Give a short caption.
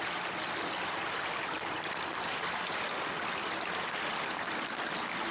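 Steady rushing of flowing river water.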